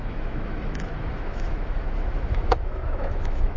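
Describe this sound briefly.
Steady low outdoor rumble with a few sharp clicks.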